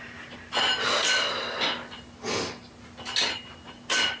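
A woman breathing hard from exertion while pressing dumbbells: about four forceful breaths, each a short rush of air.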